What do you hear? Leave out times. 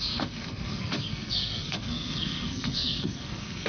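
Small birds chirping over and over.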